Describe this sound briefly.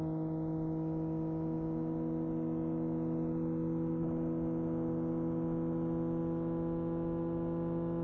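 2004 Honda CBR1000RR Fireblade's inline-four engine through a Jardine titanium exhaust, cruising with a steady note.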